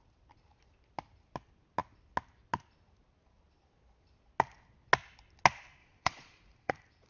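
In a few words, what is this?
wood batoning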